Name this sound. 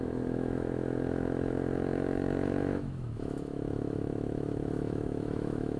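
motorcycle engine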